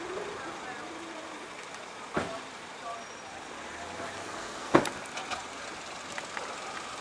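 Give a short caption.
Road traffic.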